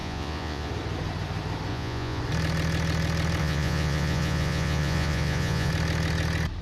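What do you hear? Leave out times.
6.7-litre Cummins turbo-diesel idling with the exhaust brake switched on, a faint thin high squeal over the steady engine note. The squeal is the fault being chased, one that shows up when the exhaust brake is activated.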